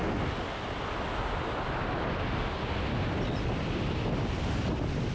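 Ocean surf washing against jetty rocks, a steady rushing noise, with wind buffeting the microphone.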